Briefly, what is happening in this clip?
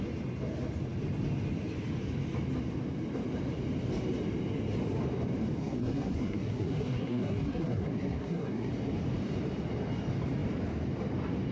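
Freight train wagons rolling past on the track.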